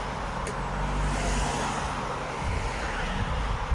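Road traffic: cars driving past on the road, a steady tyre and engine rumble that swells as one car goes by about a second in.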